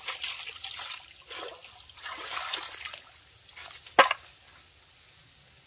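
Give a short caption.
Insects chirring steadily in one high, unbroken tone, over splashing and dipping in shallow stream water and a few knocks of a metal pot.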